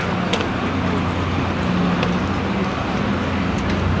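Open-air city ambience: a steady low hum with an even wash of background noise and a few faint scattered ticks.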